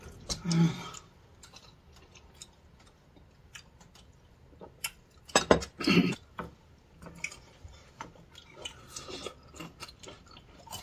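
People chewing raw fruit, with scattered small clicks and knocks of forks and dishes.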